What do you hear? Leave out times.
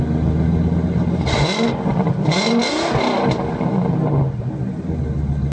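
The 2002 motorhome's Ford Triton V10 engine pulling under load.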